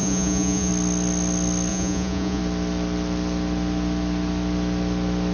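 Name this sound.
mains hum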